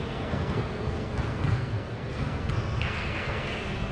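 Basketball being played in a large, echoing gym: short high sneaker squeaks on the hardwood floor and the ball bouncing.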